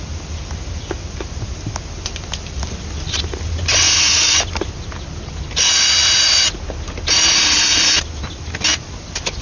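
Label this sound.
cordless drill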